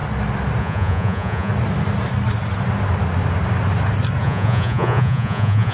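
Steady low rumble of road traffic, with a few faint clicks in the second half.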